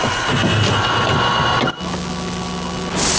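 VCR tape mechanism: a run of mechanical clicks and clunks, then a steady motor hum. About three seconds in, an even hiss of tape static starts.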